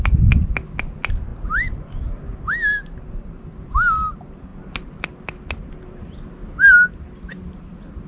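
Short whistled notes, each sliding up and dropping back, five of them at uneven gaps, with two quick runs of four or five sharp clicks, one near the start and one about four and a half seconds in.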